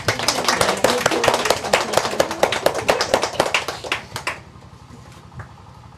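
A small group applauding, with a little laughter at the start; the clapping lasts about four and a half seconds, then dies away.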